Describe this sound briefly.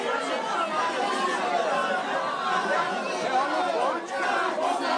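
Crowd of protesters chanting and shouting in unison, many voices at once, loud and unbroken.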